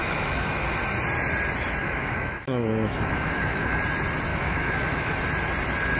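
Steady background noise of an outdoor phone recording, broken by a short drop about two and a half seconds in, with a brief voice just after it.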